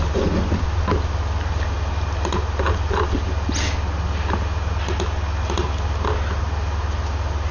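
Irregular faint clicks of a computer mouse over a steady low electrical hum.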